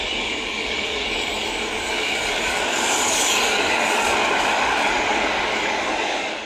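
PKP Intercity passenger coaches passing at speed: a steady, loud rush of wheels on rail that cuts off suddenly near the end.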